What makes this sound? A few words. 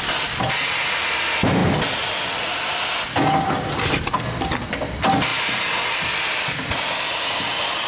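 compressed air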